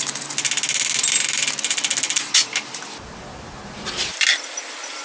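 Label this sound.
sandpaper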